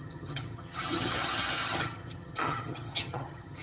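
Cordless drill-driver running for about half a second, driving a door mount screw into the wooden spice-rack door, then a sharp knock about a second later and a few lighter clicks.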